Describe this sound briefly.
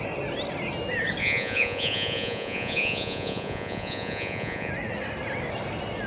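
Small songbirds chirping and singing, many short high calls overlapping throughout, over a faint steady outdoor background hum.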